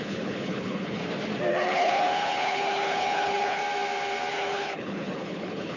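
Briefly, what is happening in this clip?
JNR Class C62 steam locomotive train running with a steady noise, played back from a 1971 vinyl recording.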